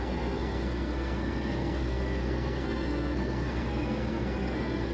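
Tour boat's engine running at a steady, even drone, heard from on board.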